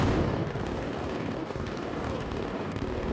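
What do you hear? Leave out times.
An AK-47, an MG-42 and a Thompson submachine gun firing full-auto together.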